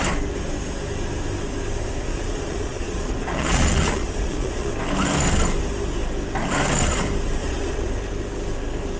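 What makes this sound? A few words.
sewing machine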